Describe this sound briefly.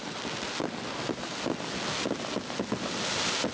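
Aerial fireworks bursting in quick succession.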